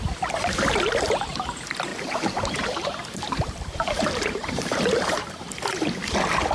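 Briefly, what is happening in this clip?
Canoe paddle strokes.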